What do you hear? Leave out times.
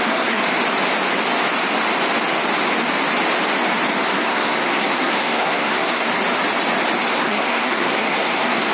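Heavy rain pouring steadily onto a waterlogged dirt yard and its puddles: a dense, even hiss.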